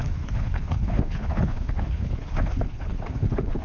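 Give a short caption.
Wind buffeting the microphone of a mountain biker descending a dirt trail, with a steady low rumble of tyres over dirt and many small rattles and knocks from the bike over roots and bumps.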